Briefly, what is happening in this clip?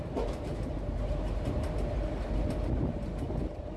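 Train running at speed behind twin WDG-3A ALCo diesel locomotives: the locomotives' engines drone with a steady hum over the rumble of the wheels, which click now and then over rail joints and points.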